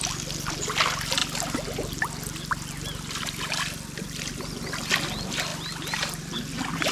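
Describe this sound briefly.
Water sloshing and splashing in irregular small bursts, as of people wading through shallow water, over a steady low hum.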